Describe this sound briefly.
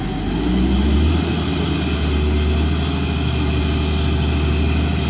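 Fendt 936 tractor's six-cylinder diesel engine pulling a loaded slurry tanker with its trailing-hose boom down.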